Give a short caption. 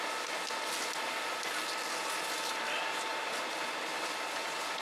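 Dense, continuous crackling and snapping of a burning building over a steady hissing noise, with a constant machine whine underneath.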